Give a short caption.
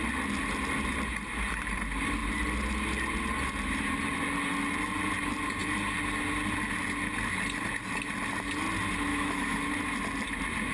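Dune buggy engine running steadily over sand, its pitch rising and falling with the throttle, with a few brief dips in level.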